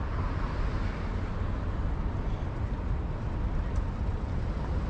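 City street traffic noise: a steady low rumble of cars on the road, with an even hiss over it.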